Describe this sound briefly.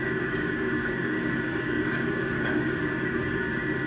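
Steady hum and whine of running machine-shop machinery, several steady tones that do not change.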